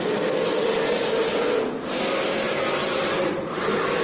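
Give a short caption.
Flat-bed textile screen printing machine running its squeegee carriage back and forth across the screen.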